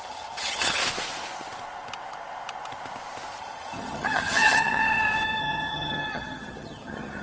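A rooster crowing once, starting about three and a half seconds in: short rising notes, then one long held note of about two seconds. Before it there is a faint steady hum and a brief rustle of a blanket about half a second in.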